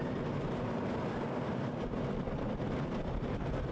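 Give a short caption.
Jaguar steel roller coaster running: a steady, loud rumble of the coaster train on its track.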